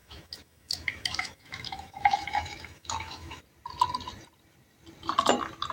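Thick yogurt lassi poured from a glass jug into a glass tumbler: faint splashing and glugging in several short bursts.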